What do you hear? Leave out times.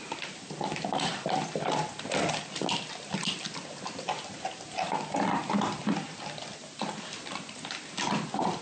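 Black Labrador gnawing a veal leg bone.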